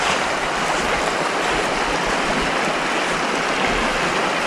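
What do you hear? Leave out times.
A shallow gravel-bed river flowing over its shingle riffles: a steady, even rush of water.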